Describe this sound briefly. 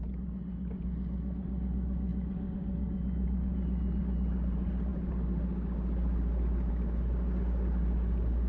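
Bass boat's outboard motor running at low, no-wake speed.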